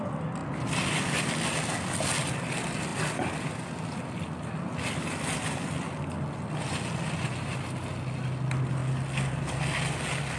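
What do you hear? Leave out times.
Plastic-gloved hands rubbing marinade into a raw whole chicken: crinkly rustling of the disposable gloves and wet rubbing on the skin, coming in uneven bursts.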